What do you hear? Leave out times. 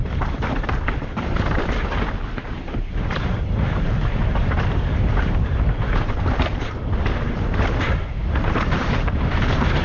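Downhill mountain bike ridden fast over a dirt trail: wind buffeting the helmet camera's microphone with a heavy rumble, and tyres and frame clattering over ruts and roots in frequent knocks.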